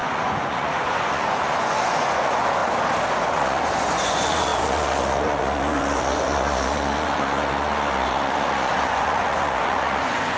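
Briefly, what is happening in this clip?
Jet engines of a four-engine Boeing 747 running loud just after touchdown on the landing rollout, a steady rush with a low hum.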